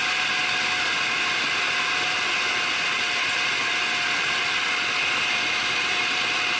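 Electric food chopper running steadily at full speed, its blade mincing onion, green chillies and boneless chicken. It switches on abruptly, then winds down and stops near the end.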